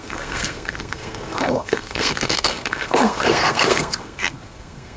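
Hands fitting a ball-jointed doll's head onto its neck: soft rustling and scraping handling noise with a few light clicks.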